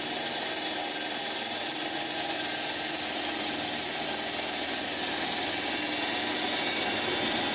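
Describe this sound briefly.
Portable band sawmill running, its band blade sawing lengthwise through a pear log with a steady hiss over the motor's drone.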